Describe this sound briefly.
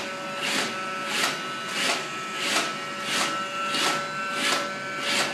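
iRobot Roomba robot vacuum running.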